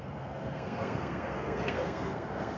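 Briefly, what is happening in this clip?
Downtown street traffic with buses and cars passing: a steady, loud road roar with low rumble.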